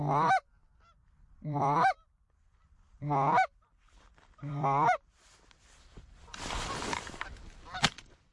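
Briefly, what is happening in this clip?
Canada goose call blown by hand: a quick run of clucks and honks.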